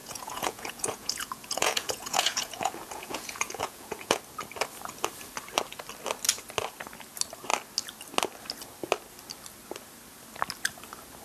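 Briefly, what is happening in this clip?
Close-miked eating of wild raspberries: a dense run of small mouth clicks from chewing.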